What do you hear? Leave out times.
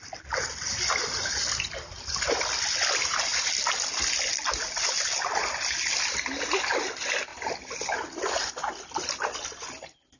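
Lake water splashing and trickling close to the microphone, with many small irregular splashes.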